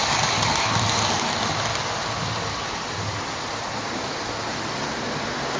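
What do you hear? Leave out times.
HO scale model trains running on the layout's track: a steady rolling hiss and clatter of small wheels on rail with electric motor hum, no added locomotive sound.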